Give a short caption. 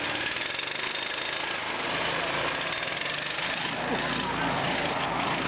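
Two 13 hp Harbor Freight single-cylinder gasoline engines running together at a steady, loud pace.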